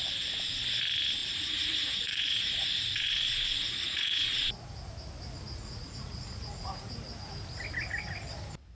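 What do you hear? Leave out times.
Outdoor wildlife ambience: a steady high-pitched insect chorus.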